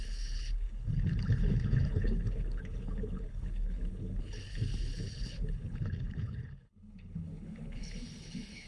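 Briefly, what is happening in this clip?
Scuba diver breathing through a regulator underwater.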